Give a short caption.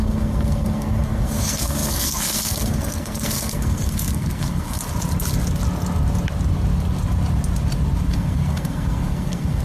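A cat chewing and crunching through a rat's bones: a run of small, irregular crunches and clicks.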